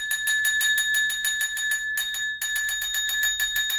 Sound effects > Other
Glass applause 1
Tascam, individual, wine-glass, Rode, indoor, FR-AV2, clinging, XY, glass, cling